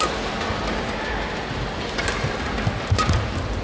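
Badminton racket strings striking a shuttlecock during a rally: three sharp hits, one just after the start and two about a second apart near the end, over faint arena background.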